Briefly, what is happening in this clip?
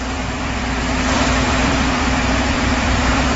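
A steady low hum with a faint hiss: room tone.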